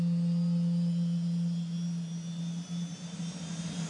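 Jet engine sound: a strong steady low hum under a faint high whine that slowly rises in pitch.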